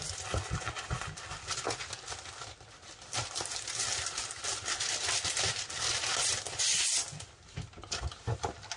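Clear plastic bags and a paper decal sheet crinkling and rustling as the sheet is worked out from beneath bagged plastic sprues in a cardboard model kit box, with a louder burst of rustling about six seconds in.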